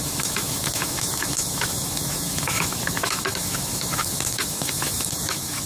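A wooden stick used as a pestle pounding dried acorn meat in an aluminium mess tin, grinding it into meal: irregular knocks and crunches, several a second, with a campfire crackling.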